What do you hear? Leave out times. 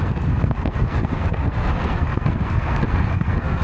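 Steady wind rush buffeting the microphone over the low rumble of a Kukirin G4 electric scooter's tyres on the road, riding downhill.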